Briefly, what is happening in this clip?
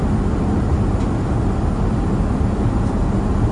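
Steady low rumble of Airbus A350-900 cabin noise, the engines and airflow heard from a passenger seat. A few faint clicks sound over it.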